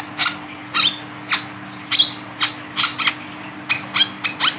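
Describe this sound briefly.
Male brown-throated sunbird (kolibri kelapa) calling while held on a hand.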